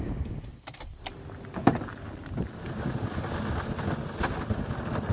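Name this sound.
vehicle, wood planks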